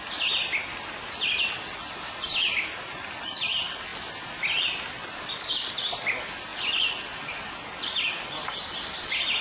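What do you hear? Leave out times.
Canoe paddle strokes.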